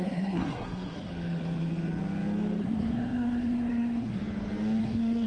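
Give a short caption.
Snowmobile engine running as the sled is ridden through deep powder snow.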